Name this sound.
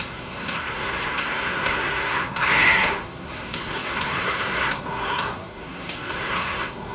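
handling noise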